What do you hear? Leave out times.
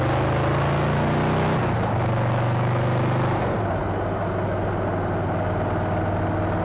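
Motorcycle engine accelerating hard through three gears.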